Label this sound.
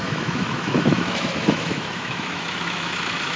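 boat hoist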